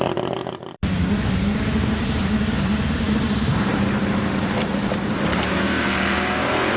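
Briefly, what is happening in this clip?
Drag-racing cars running down the strip in pairs, their engines at full throttle with pitch climbing through the gears and dropping back at each shift.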